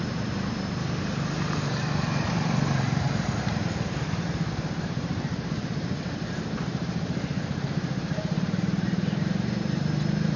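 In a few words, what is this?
vehicle engine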